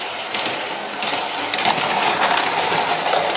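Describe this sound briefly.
LGB garden-scale model locomotive running along the track.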